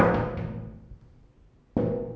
Sound effects > Objects / House appliances
knocking on a glass door with knuckle and finger
Knocking on the glass panels of a shower box. Recorded with Zoom H2.
door, glass, knock, panel, surface